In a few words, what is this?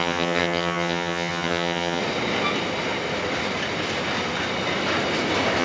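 freight train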